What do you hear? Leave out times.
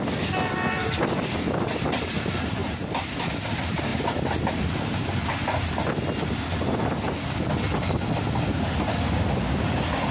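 A passenger train running on the line, heard from an open coach door: a steady rumble of wheels on rails with clickety-clack over the rail joints.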